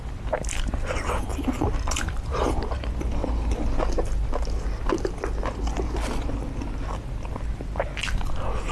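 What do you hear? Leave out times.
Close-miked chewing and mouth sounds of a person eating curry and rice by hand: irregular wet clicks and smacks.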